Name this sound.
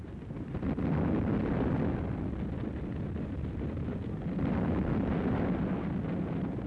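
gunfire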